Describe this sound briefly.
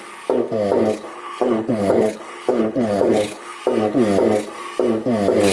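Twin-cylinder air compressor pump being turned over by hand by its flywheel pulley.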